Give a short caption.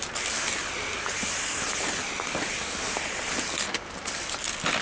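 Aerosol spray paint can hissing in long bursts with short breaks as a black tag is sprayed onto a freight tank car, with a few sharp clicks in between.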